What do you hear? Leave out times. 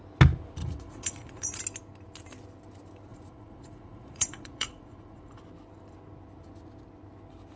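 Small metal and plastic drill-gearbox parts clicking and clinking together as gears and a fan assembly are fitted by hand into a Bosch 36-volt SDS drill's housing.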